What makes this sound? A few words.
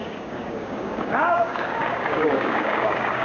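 tennis ball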